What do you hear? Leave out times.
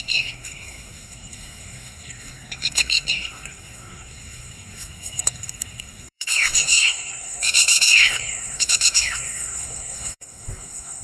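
Bird calls.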